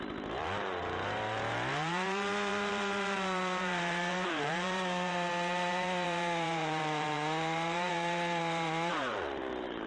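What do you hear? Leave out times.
A two-stroke chainsaw cutting through the trunk of a small white pine to take the top off. It revs high and holds there in two long stretches, drops back toward idle between them and blips a few times.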